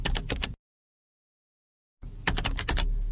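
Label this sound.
keyboard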